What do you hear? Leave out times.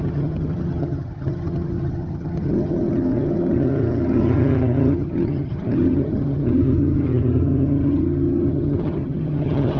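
A 450R sport quad's single-cylinder four-stroke engine revving hard under racing load, its pitch climbing and dropping again and again as the rider accelerates, shifts and backs off.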